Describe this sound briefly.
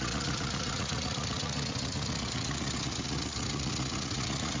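A few faint knocks and footsteps.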